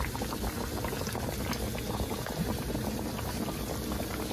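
Food cooking in a pot on the stove, bubbling steadily with many small pops and crackles.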